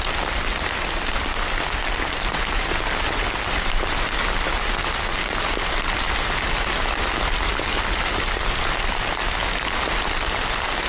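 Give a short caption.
Steady rain falling, with many separate drops heard as small ticks.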